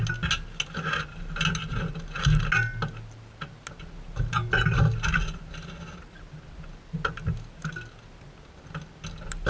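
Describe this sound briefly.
Sulphur-crested cockatoos feeding at a metal seed feeder close by.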